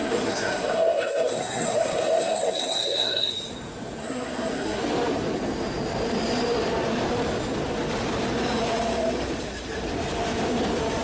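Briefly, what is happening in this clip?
Auto-rack freight cars rolling past close by: a steady rumble of steel wheels on rail with high-pitched wheel squeal that comes and goes.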